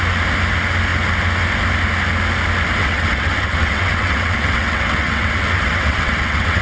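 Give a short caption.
Propeller aircraft engine running steadily in cruise flight, heard as a constant low drone under heavy wind rush over the outside-mounted camera.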